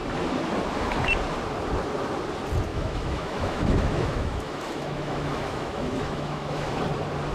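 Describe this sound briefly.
Sea water sloshing against the pier with wind buffeting the microphone: a steady rushing noise that swells in gusts, with three short, high clicks spread through it.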